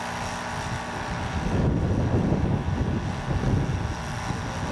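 Compressed-air paint spray gun hissing steadily as it sprays paint onto a wooden door, over a low, uneven rumble that swells in the middle.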